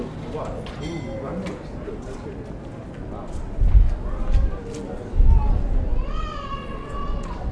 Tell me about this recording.
Late afternoon walk around old Evora Patéo de S. Miguel>> Templo>>P. Giraldo >> R.5 Outubo>> Sé